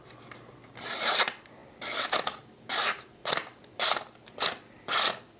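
Freshly sharpened folding knife blade slicing through a sheet of paper in a run of short rasping strokes, about two a second, starting about half a second in. It is a paper-cutting test of the new edge.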